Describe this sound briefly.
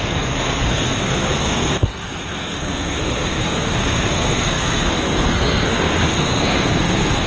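Whitewater rapids rushing and splashing close around an open canoe, water breaking over the bow and hitting the hull and the microphone. The rushing is loud and steady, with its tone changing abruptly a few times.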